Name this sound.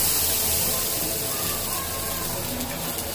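frying batter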